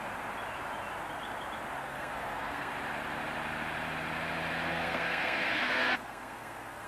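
A classic Mini's four-cylinder A-series engine running as the car drives up and passes close by, growing louder as it nears. It cuts off suddenly about six seconds in, leaving a quieter steady background hum.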